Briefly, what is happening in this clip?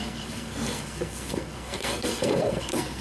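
Hard plastic parts of a Transformers Studio Series Leader Class Jetfire action figure clicking, knocking and rattling at irregular moments as it is handled and its joints are adjusted to make it stand.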